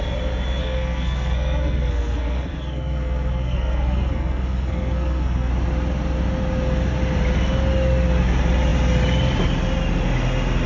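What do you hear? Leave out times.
SHERP ATV's diesel engine running as the machine crawls along a sandy trail. The low engine rumble is steady, with a high whine above it that rises and falls again and again.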